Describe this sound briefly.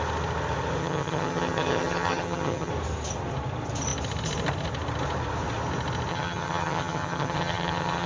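Nissan Diesel city bus's diesel engine heard from the cabin floor.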